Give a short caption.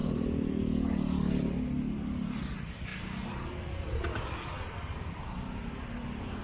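City street traffic: a steady rumble of road vehicles with several passing one after another.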